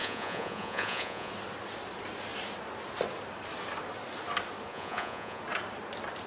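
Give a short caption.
Scattered light clicks and taps of hand tools and a metal zipper being handled on a sewing table.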